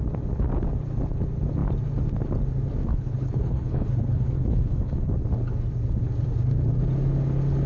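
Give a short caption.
Polaris RZR side-by-side's engine droning steadily at cruising speed on a gravel road.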